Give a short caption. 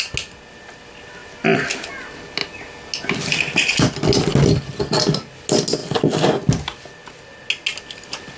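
Irregular metal clicks, clinks and scrapes as large pliers work at a small metal housing on a camera tube assembly, with handling knocks in between. The clatter comes in groups.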